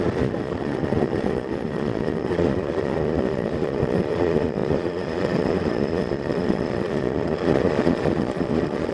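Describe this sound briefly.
Motorcycle engine running steadily at cruising speed while riding, with wind rushing over the microphone.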